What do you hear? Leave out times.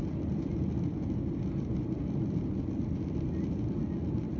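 Steady low rumble of a Boeing 737-900's CFM56-7B jet engines and the rushing airflow, heard from inside the passenger cabin as the airliner climbs out through cloud.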